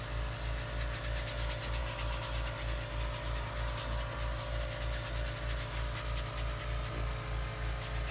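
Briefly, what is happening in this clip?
A motor running steadily.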